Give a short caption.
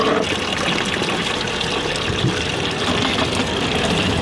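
Water gushing steadily from a brass tap into a plastic bucket as it fills.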